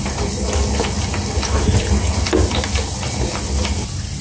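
Steel spoon stirring thin semolina batter in a bowl: faint, irregular light clicks and scrapes of the spoon against the bowl.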